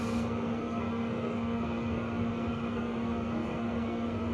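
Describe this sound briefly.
Steady electrical hum from a running kitchen appliance: one low tone with its overtones.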